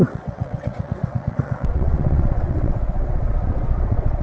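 Royal Enfield Meteor 350's single-cylinder engine thumping along on the move, turning clearly louder about two seconds in.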